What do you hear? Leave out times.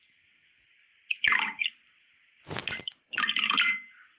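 Milk pouring into a glass.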